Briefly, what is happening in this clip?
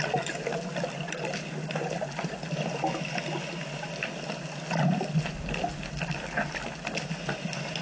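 Underwater sea ambience picked up by a submerged camera: a steady wash of water noise with scattered small clicks and pops, a few of them louder.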